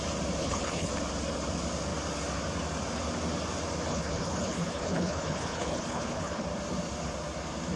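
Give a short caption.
Loaded Toyota light dump trucks driving over a rutted dirt road: steady diesel engine noise with a few sharp knocks.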